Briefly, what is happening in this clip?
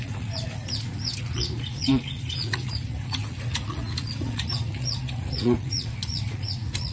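Chicks peeping.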